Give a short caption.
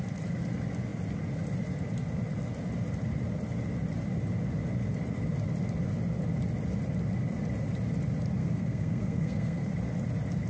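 Strong storm wind buffeting the microphone: a steady, gusty low rumble with a faint steady high whine alongside.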